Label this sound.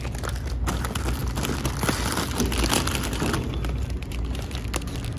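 chip bag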